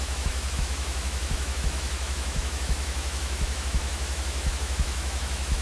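Steady white-noise hiss of a baby sleep-soothing noise track, over a fast, even low throb.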